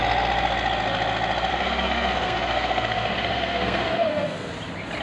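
Bull HD76 backhoe loader's diesel engine working hard with a steady whine. The whine sinks and drops away briefly about four seconds in as the load eases, then picks up again as the front loader bucket is raised.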